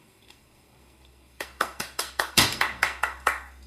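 Hands clapping: about a dozen quick, even claps over two seconds, starting about one and a half seconds in.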